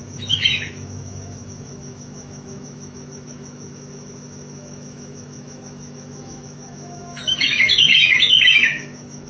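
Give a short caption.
White-eared bulbul singing.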